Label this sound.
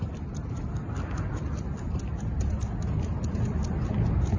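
dog claws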